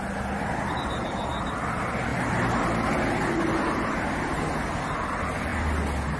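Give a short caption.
Highway traffic going past.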